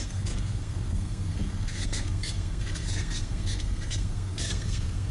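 Felt-tip marker writing on chart paper: a run of short, irregular scratchy strokes, over a steady low hum.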